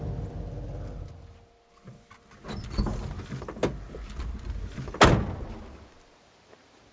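Old pickup truck's engine idling, then switched off about one and a half seconds in. A few seconds of clunks and rattles follow as the truck's door is opened, ending with one loud door slam about five seconds in.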